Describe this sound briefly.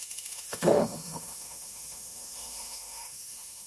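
Clockwork wind-up motor of a Mego Buck Rogers walking Twiki toy running with its case open, the spring unwinding through the gear train in a fast, steady high whir. It has just been sprayed with WD-40 and sounds much better, though some part still seems to drag.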